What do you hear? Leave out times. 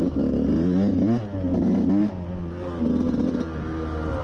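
Dirt bike engine revving up and falling away over and over as the throttle is opened and chopped, with clattering from the bike over rough ground. The rider says its top end is nearly worn out.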